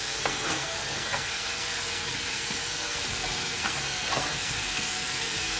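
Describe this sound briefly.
Chopped onion and garlic sizzling in hot oil in a frying pan as they begin to caramelize. The frying hiss is steady, with a few faint pops.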